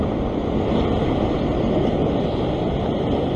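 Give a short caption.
Ocean surf breaking and washing over a rock ledge: a steady rush of white water.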